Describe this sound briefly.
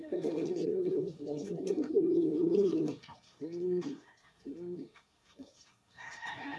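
Domestic pigeons cooing in a loft.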